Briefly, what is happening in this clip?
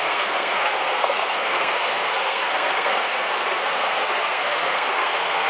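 Shallow forest stream flowing over rocks, a steady rush and gurgle of running water.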